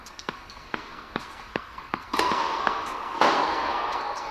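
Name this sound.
tennis ball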